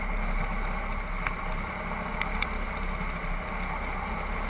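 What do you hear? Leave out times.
Twin Yanmar BY 260 hp diesel engines of a Stirling 34 race boat running steadily under way, heard on board together with the rush of water and wake.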